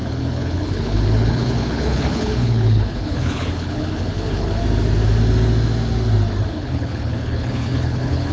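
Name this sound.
bus engine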